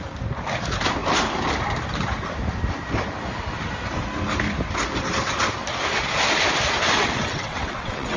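Crashing and clattering of brick and debris as a long-reach demolition excavator pulls down a building, mixed with road traffic passing close by: a bus, then a car. The loudest stretch comes about six and a half seconds in.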